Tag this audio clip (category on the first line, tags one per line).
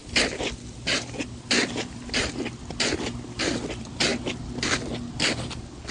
Sound effects > Human sounds and actions
Phone-recording
crunchy
crunch
foley
footsteps